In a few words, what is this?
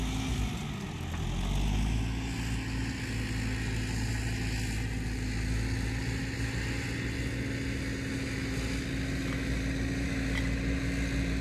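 tractor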